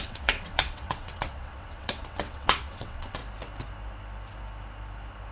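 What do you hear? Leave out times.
A deck of tarot cards being shuffled by hand.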